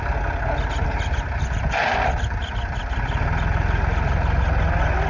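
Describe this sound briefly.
Massey Ferguson 260 tractor's diesel engine running steadily while it pulls a tine cultivator through the soil.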